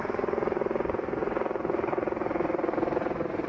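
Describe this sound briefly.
Peugeot 208 T16 Pikes Peak race car's twin-turbo V6 engine at full racing pace, revving up through the gears.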